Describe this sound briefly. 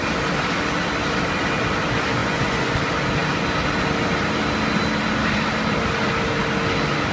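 HDPE raffia tape stretching line running: a steady machine drone of motors and rollers, with a constant hum and a thin high whine.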